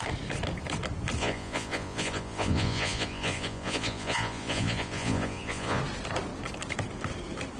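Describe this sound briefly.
Light clicks and taps of plastic and metal chainsaw parts handled and fitted back together by hand, coming irregularly with no engine running.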